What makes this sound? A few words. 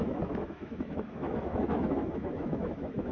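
motorcycle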